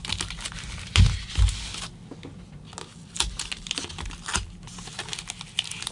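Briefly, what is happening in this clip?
Thin packing foam crinkling and clear tape being pulled and pressed by hand while wrapping a battery pack, a run of small crackles and clicks.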